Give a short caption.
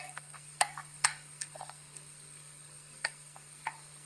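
Scattered sharp pops and ticks of hot oil spitting as wet red chilli masala paste lands in a pan of frying onions and garlic.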